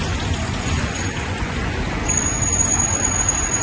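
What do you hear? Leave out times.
Steady splashing and trickling of water from a stone tiered fountain, a continuous hiss mixed with street ambience.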